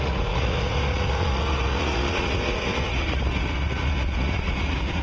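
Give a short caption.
Motorcycle engine under way, its pitch rising as it accelerates and dropping back at gear changes several times, over steady wind and road noise.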